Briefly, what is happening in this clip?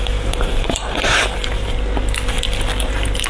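Soft ripe durian flesh being bitten and chewed, with scattered small mouth clicks.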